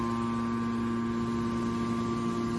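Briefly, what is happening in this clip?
Hydraulic power unit of a scrap-metal baler running: a steady pump hum and whine that holds its pitch.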